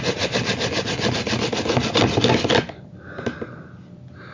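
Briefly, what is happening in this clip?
Hand-drill friction fire: a bamboo spindle spun fast between the palms, grinding and rubbing in the socket of an ivy hearth board, which is smoking as it heats toward an ember.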